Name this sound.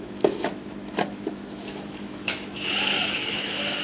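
camcorder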